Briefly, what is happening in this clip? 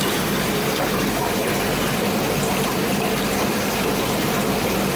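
Aquarium water running steadily: the filter's return stream pours into the tank and stirs up bubbles.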